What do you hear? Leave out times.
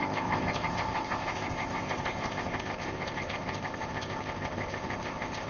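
1969 Rheem Califone 8030T portable reel-to-reel tape recorder rewinding at high speed: a steady mechanical whir of the motor and spinning reels.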